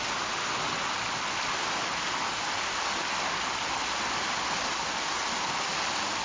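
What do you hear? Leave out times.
Garden water fountain running: fan jet nozzles and a tall vertical jet spraying and splashing into the basin, a steady rushing hiss of falling water.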